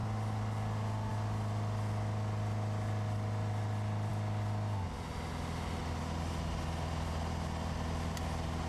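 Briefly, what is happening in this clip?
Triumph Dolomite Sprint's 2.0-litre 16-valve slant-four engine running under steady load, heard from inside the cabin.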